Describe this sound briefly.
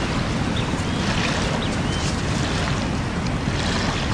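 Small waves lapping steadily at the sandy shore with a wash of wind, and faint short high bird chirps scattered throughout.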